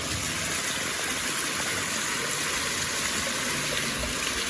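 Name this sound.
stream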